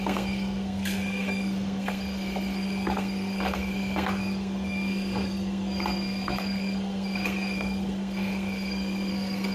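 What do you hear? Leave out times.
mBot Neo coding robot's small drive motors whining in short, repeated spells as it drives forward and turns, with scattered light clicks and taps. A steady low hum lies underneath.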